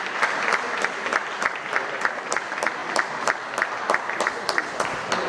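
Audience applauding, with a steady beat of about three claps a second standing out over the general clapping.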